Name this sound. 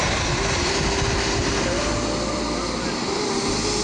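jet airliner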